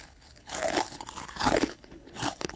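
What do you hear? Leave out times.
Crisp-fried battered tofu being bitten and chewed.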